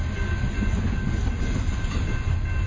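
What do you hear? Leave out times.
A loaded coal train's cars rolling past at steady speed: a continuous rumble of steel wheels on the rails, with clicking over the rail joints.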